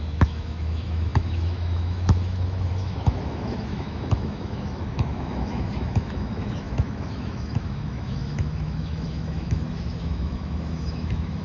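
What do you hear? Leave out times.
Outdoor summer ambience of insects chirring steadily.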